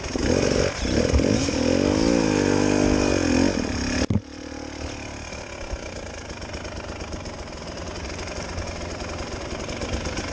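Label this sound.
dirt bike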